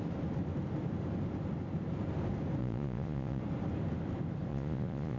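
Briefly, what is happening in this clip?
Airbus A321-231's two IAE V2500 turbofan engines at takeoff thrust, heard inside the cabin from a seat over the wing: a loud, steady rumble with a faint high hum, through the takeoff roll and liftoff.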